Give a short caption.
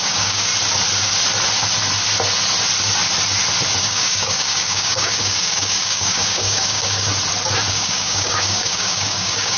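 Tomatoes, onion and whole spices sizzling as they fry in oil in a non-stick wok, stirred with a spatula that scrapes and knocks against the pan now and then.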